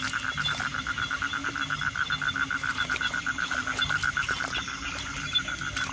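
Frogs calling in a steady, rapid pulsed trill of about six or seven pulses a second, in a wet night chorus.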